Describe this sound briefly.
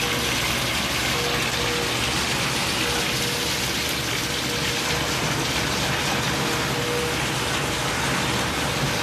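Steady splashing of a pool water feature: a sheet of water spilling from a low stone wall into a swimming pool.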